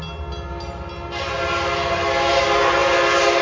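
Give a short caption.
Amtrak Acela high-speed train sounding its multi-chime horn as it approaches.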